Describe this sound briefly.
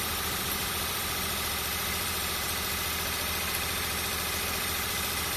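Six-spindle CNC needle winding machine running at high speed: a steady mechanical hum with many fixed tones.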